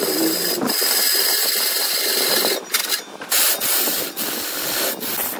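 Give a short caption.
A hand tool cutting into wood spinning on a wood lathe: a steady hissing scrape.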